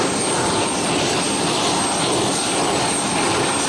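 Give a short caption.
F-16 fighter jets' turbofan engines running on the ground.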